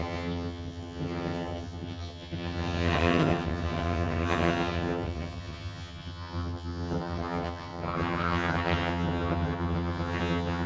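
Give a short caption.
A snowboard scraping and hissing over hard-packed groomed snow as it rides downhill, mixed with wind buffeting the camera microphone.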